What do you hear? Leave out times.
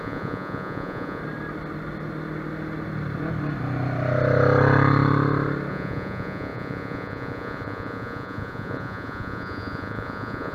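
Motorcycle engine running under way with wind and road noise.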